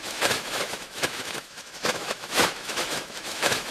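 A few soft, short taps over a faint steady hiss, roughly one every three-quarters of a second.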